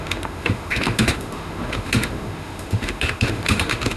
Old Sarum, Salisbury, UK - 061 working